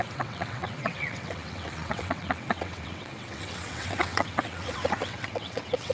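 Hen clucking, a scatter of short soft clucks that turns into a quick, even string of about five clucks a second past the middle.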